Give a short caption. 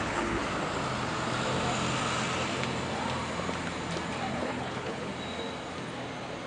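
Single-deck diesel bus engine running as the bus drives past at low speed.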